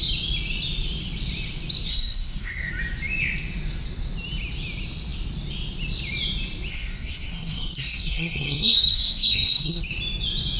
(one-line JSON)
{"title": "Montigny-le-Tilleul, Belgique - Birds in the forest", "date": "2018-06-03 08:45:00", "description": "European Robin solo.", "latitude": "50.37", "longitude": "4.35", "altitude": "203", "timezone": "Europe/Brussels"}